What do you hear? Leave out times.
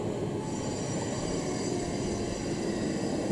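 Sikorsky S-76 helicopter in flight at a distance: a steady drone of its rotors and turbines.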